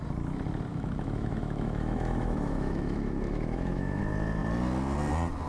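Yamaha RX two-stroke single-cylinder motorcycle engine running while riding. Its pitch climbs steadily over a couple of seconds and then drops off sharply near the end.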